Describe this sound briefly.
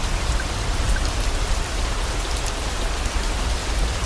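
Steady, even rain falling.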